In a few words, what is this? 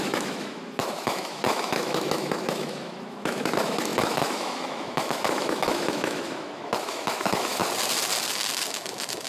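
firecracker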